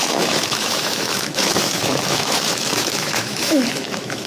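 Plastic marshmallow bag crinkling and rustling as a hand works at its opening and reaches in for a marshmallow, in a run of short crackles.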